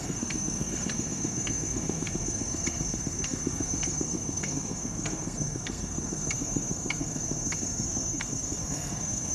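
Diesel engine of a passing dry-cargo river barge running steadily, a fast low throb, with a light tick repeating about three times every two seconds. A steady high-pitched insect buzz sits above it.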